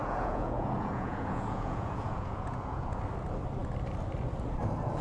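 Steady noise of passing road traffic, loudest in the first couple of seconds.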